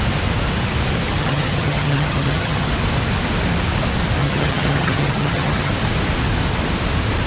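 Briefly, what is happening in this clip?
Steady rush of a flooded, muddy river pouring over a small waterfall and churning close by.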